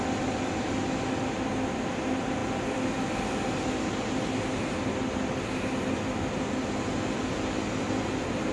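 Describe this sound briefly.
Steady hum and hiss of a subway platform's ventilation and machinery, with a constant low tone. No train is moving.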